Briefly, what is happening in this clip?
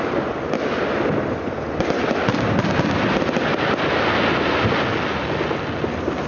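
Fireworks going off without a break: many shell bursts and crackles overlapping into one steady, loud wash of noise with no single bang standing out.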